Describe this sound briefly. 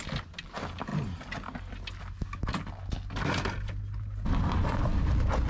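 Fishing tackle being handled and loaded onto a wheeled tackle trolley: irregular clicks, knocks and rattles of boxes and trolley frame.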